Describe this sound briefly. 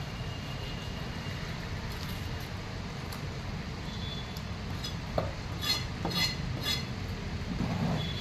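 Steady low rumble of background traffic noise.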